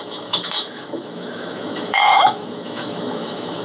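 A glass soda bottle and a drinking glass handled on a wooden table: light clicks about half a second in, then a louder glassy clink about two seconds in, followed by soda faintly pouring into the glass.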